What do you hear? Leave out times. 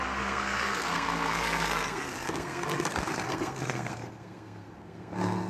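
Racing car engines running hard, their pitch rising and falling over and over as they rev up and back off.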